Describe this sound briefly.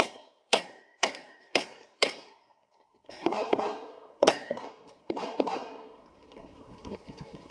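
Pistol shots fired in quick strings, about fifteen in all, with steel targets clanging and briefly ringing when hit. Bursts of movement noise fill the gaps between strings.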